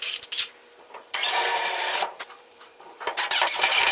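DeWALT 20V cordless driver sinking a wood screw into plywood in two short runs of about a second each: first a steady high motor whine, then a rougher, rasping run as the screw bites into the wood. Small handling clicks come before them.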